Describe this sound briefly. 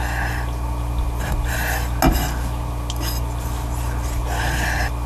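Kitchen knife slicing through soft raw tiger puffer milt on a wooden cutting board: a few quiet, soft strokes.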